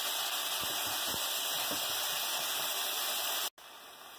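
Chopped onion and tomato sizzling in hot oil in a steel pan: a loud, steady hiss with a few faint scrapes of a wooden spatula. About three-quarters of the way through it cuts off abruptly, and a much quieter sizzle carries on.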